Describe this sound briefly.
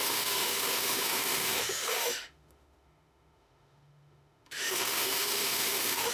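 Handheld cordless drill boring a starter hole into the sculpted glove piece: a short burst.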